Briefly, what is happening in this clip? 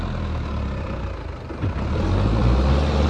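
Mahindra Arjun Novo 605 DI 4WD tractor's diesel engine working under load, hauling a trolley through deep mud, its speed rising and falling again and again.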